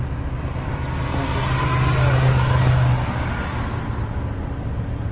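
A vehicle driving past: engine and road noise swell over about two seconds, then fade out, over a steady low hum.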